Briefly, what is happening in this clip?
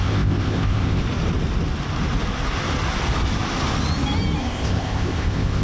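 Steady low rumble of car engines and traffic moving past.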